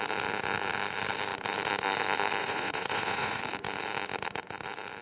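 Electric arc welding on a steel I-beam: the arc gives a steady crackling hiss, with a few brief breaks.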